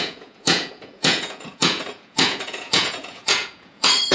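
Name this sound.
hammer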